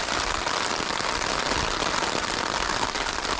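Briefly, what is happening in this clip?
Heavy rain falling steadily on a tent rain fly overhead: a dense, even hiss of countless small drop hits.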